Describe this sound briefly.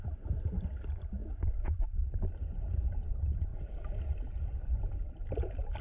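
Water noise heard on a submerged camera: a steady low rumble with gurgling, and a few brief louder swishes spread through.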